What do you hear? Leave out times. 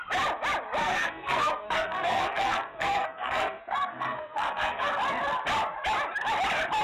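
Many kennelled dogs barking and yipping at once, the barks overlapping without a pause and very loud.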